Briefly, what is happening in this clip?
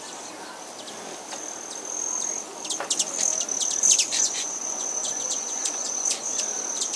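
Insects trilling steadily on one high pitch.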